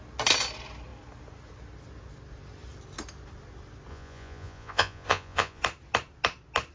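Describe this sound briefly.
Hand-tool work on a 24 V starter motor housing clamped in a bench vise, over a low steady hum.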